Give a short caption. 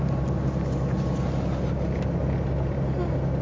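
Car interior while driving on a snow-covered road.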